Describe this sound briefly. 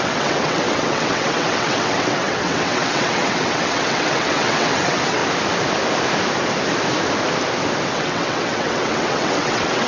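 Steady rush of fast-flowing river water past a moving raft: an even, unbroken hiss.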